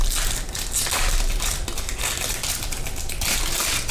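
Foil wrapper of a football trading card pack being torn open and crinkled by hand: a run of crackles, loudest near the end.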